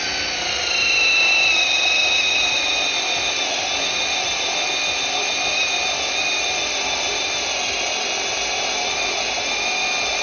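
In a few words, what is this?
cordless drill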